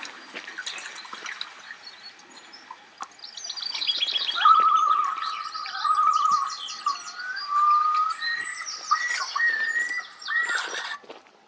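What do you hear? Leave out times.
Wild birds singing and calling: several overlapping chirps, trills and warbled phrases.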